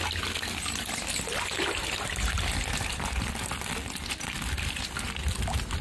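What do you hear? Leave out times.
Water trickling and splashing off a seine net lifted from a shallow fish tank.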